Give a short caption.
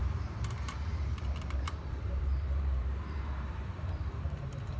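Scattered small clicks and scrapes of a screwdriver turning the screws in a Sony HD-E1 external hard drive's casing, over a steady low rumble.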